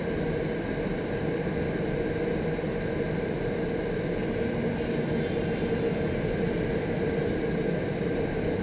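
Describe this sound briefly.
Indoor skydiving vertical wind tunnel: a steady rush of air through the flight chamber, heard from inside the airflow, with a steady low hum underneath.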